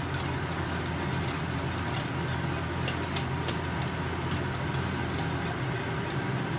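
Wire whisk clicking and scraping against a stainless steel saucepan as a thick flour-and-milk white sauce is whisked. The clicks come irregularly, a couple a second, over a steady low hum.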